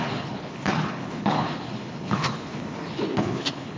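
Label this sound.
basketball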